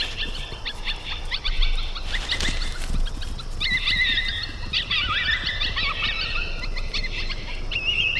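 High-pitched canine yips and whines: quick short yips at first, then longer wavering whining calls from about halfway through.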